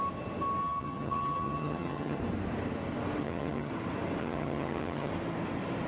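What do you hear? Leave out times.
Steady, loud noise of airliner jet engines.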